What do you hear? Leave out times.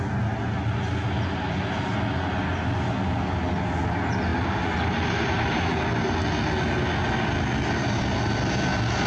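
Boeing 737 airliner's twin CFM56 jet engines on final approach, passing close overhead.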